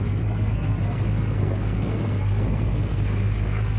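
Steady low drone of a 1,100-foot container ship's engines as it moves close past the quay, over a continuous rushing noise.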